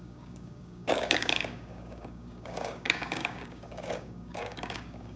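Croutons tipped from a plastic tub into a plastic salad container, rattling in several short bursts, the first and loudest about a second in.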